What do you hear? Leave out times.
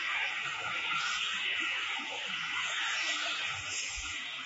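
Hand-held angle grinder with a polishing pad running against the edge of a terrazzo stair step, a steady, even grinding noise.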